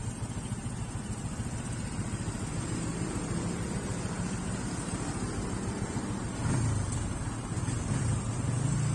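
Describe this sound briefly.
Steady road traffic running by.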